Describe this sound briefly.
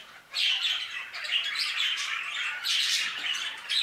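A flock of pet budgerigars chattering without a break, many overlapping calls.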